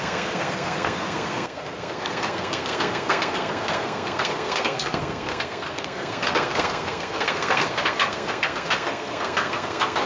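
Steady rain falling, with many sharp drop hits scattered through the hiss.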